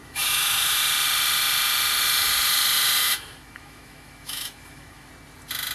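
Ford Power Stroke diesel fuel injectors buzzing in a key-on, engine-off buzz test. They buzz loudly and steadily for about three seconds, then give three short buzzes a little over a second apart. The buzz is the sign that the injectors are firing electrically; all eight buzzed.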